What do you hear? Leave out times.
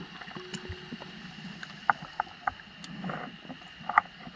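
Underwater sound picked up by a diver's camera: scattered sharp clicks and knocks over a steady hiss.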